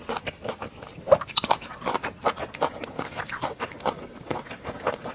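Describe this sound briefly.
Close-miked biting and chewing of skewered oysters in garlic-chili sauce, a dense run of short clicks and smacks from the mouth.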